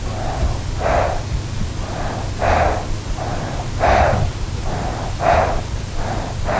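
A sleeping child breathing softly and evenly, about one breath every one and a half seconds. Each breath is a quieter in-breath followed by a slightly stronger out-breath.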